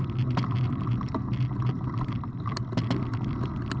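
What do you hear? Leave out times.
Mountain bike riding over a dirt and gravel trail: tyres rumbling and the bike rattling, heard from a camera mounted on the bike or rider.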